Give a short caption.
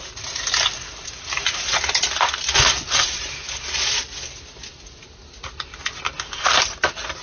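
Plastic shrink wrap being torn and peeled off a cardboard card booster box, crinkling and crackling in fits and starts.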